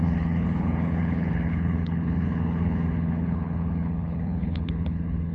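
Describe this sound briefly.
Light piston helicopter's engine and rotor running with a steady drone.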